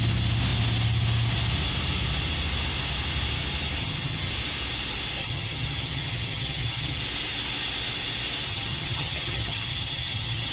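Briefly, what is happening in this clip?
Steady hiss of a propane burner under an enamel water-bath canner, with the canner's water at a boil.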